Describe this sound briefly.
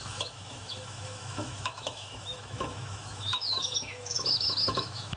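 A metal spoon stirring boiled potatoes in hot spiced oil in a steel pot, scraping and knocking against the pot while the oil sizzles. Birds chirp in two short spells.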